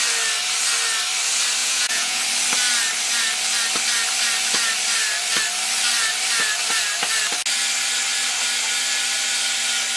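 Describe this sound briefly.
Electric angle grinder with a sanding disc running against a wooden knife handle.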